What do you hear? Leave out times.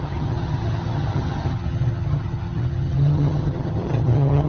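Nissan GT-R cars running hard on a track.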